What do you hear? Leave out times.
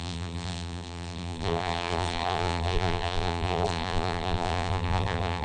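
A wire balloon whisk stirring cake flour into egg-yolk batter in a glass bowl: rapid scratchy clicks and scraping as the wires work the thick batter and touch the glass. There are a few light taps early on.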